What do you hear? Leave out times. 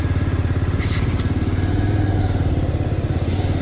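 Motorcycle engine running steadily while riding, with an even pulsing beat.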